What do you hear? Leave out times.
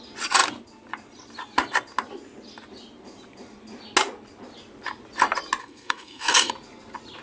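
Irregular sharp clicks from a Maytag washing-machine timer as its shaft is turned by hand, the mechanism clicking as the switch contacts catch and release.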